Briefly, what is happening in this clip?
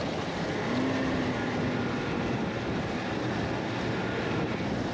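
A vehicle engine running under way, its pitch rising and falling as the revs change, over a steady rush of noise.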